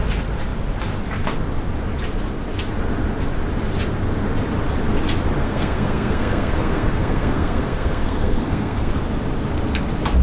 room, Novigrad, Croatia - doors
room, wind, thunder, rain, creaking with doors, steps ...